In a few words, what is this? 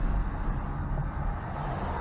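car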